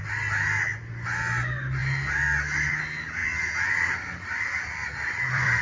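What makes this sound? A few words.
crow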